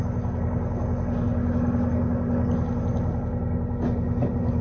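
Boat engine running steadily, a constant low drone with an even hum.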